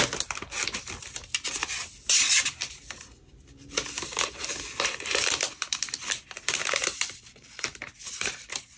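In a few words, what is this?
protective wrap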